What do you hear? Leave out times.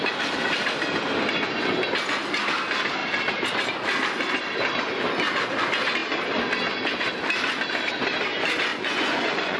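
Freight train cars (autoracks, boxcars, covered hoppers) rolling past close by: a loud, steady rumble and rattle of wheels on rail, with occasional sharp clicks.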